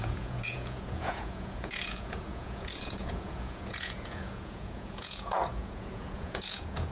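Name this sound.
ratchet wrench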